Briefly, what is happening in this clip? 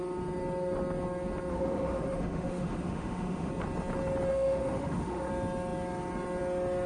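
Mooring winch machinery on a large container ship running with a steady hum of several fixed tones, swelling a little now and then as the lines are worked.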